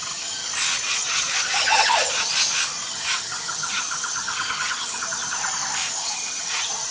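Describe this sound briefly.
Assorted bird calls and chirps over a steady, high-pitched insect chorus, with short rapid trills recurring.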